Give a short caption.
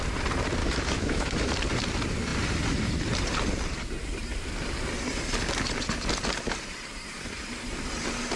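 Mountain bike rolling down a dirt trail: tyres crunching over dirt and rocks and the bike rattling, with wind rushing over the camera microphone.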